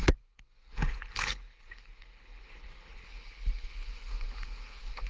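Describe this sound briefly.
Whitewater rapids rushing and splashing around a kayak, heard close up from a camera on the boat, with a steady low rumble.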